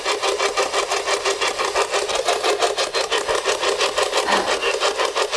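Spirit box radio sweeping through stations: a fast, even chop of hissing static, several bursts a second, used to pick out words said to come from a spirit.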